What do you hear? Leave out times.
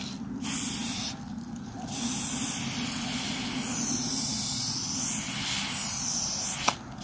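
Aerosol spray paint can hissing as red paint is sprayed onto a rough wall.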